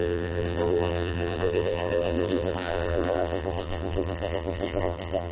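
Water poured from a plastic bottle into a stainless steel pot, a steady splashing fill that starts a moment in.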